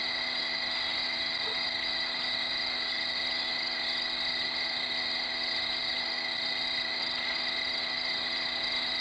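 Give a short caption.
Steady night chorus of crickets, a continuous high trilling that does not change.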